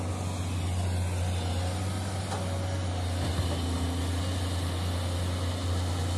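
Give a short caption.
Heavy diesel engine of a SANY crawler excavator running steadily as a low drone while it digs and loads a dump truck. A few faint knocks of the machine's work come through.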